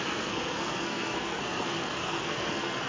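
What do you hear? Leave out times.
WashTec rollover car wash gantry running over a car: a steady rush of spraying water and brushes with a faint motor hum beneath.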